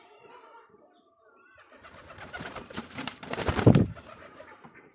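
Pigeon's wings flapping as it flies from the perch, a dense rush of wingbeats that builds from about two seconds in to a loud peak near four seconds, then dies away.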